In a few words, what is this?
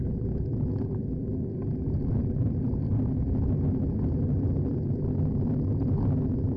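wind noise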